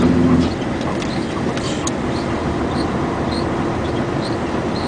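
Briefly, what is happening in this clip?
Vehicle engine running while driving, heard from inside the cab.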